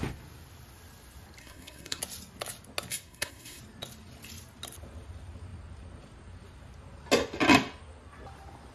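Soaked rice scraped with a wooden spoon from a glass bowl into a pot of broth, giving a run of light taps and clicks. Near the end, a glass lid is set down on the stainless steel pot with two clinks, the loudest sounds here.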